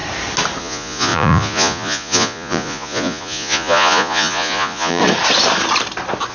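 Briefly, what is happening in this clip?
A dog making small sounds, among irregular knocks and clatter.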